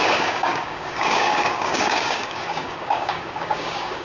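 Crumpled packing paper rustling and crinkling as a heavy toy truck is pulled out of a cardboard box, loudest in the middle, with a few light clicks.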